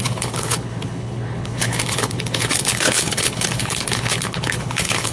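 Clear cellophane packet crinkling and rustling as it is opened and the paper pieces inside are handled, in irregular bursts, loudest about two and a half seconds in.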